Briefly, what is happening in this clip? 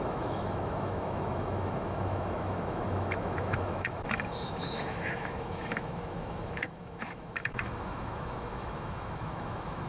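Garden ambience.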